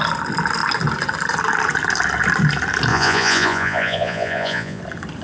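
Liquid pouring from a plastic jug into a ceramic mug in a steady stream, tapering off and stopping about four and a half seconds in.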